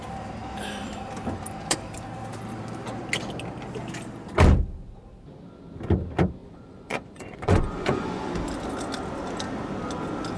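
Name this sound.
car door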